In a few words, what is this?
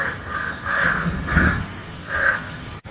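bird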